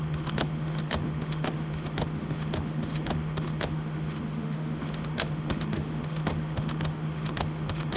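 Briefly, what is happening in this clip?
A stack of football trading cards being thumbed through by hand.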